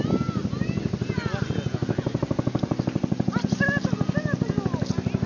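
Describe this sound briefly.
Bell UH-1H Huey helicopter passing overhead.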